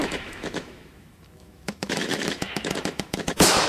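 Battle gunfire from rifles and a machine gun: a run of rapid shots, a lull of about a second, then shooting resumes, with the loudest burst about three and a half seconds in.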